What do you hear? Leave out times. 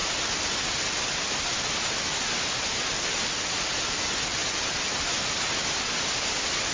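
Loud, steady white-noise static hiss, even and unchanging throughout, strongest in the high frequencies.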